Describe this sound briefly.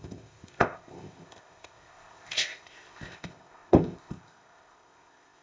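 Parts of a pet bowl stand, its legs and cross-shaped frame, being handled and set down on a wooden table.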